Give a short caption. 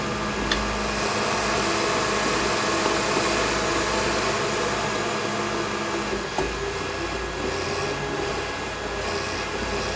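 Cat D6K bulldozer's diesel engine running steadily under load as the machine pushes dirt with its blade.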